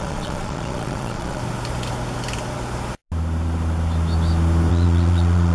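Steady low hum of a motor vehicle's engine running nearby. It breaks off for an instant about three seconds in, then comes back louder and swells. Faint, short, high bird chirps sound over it.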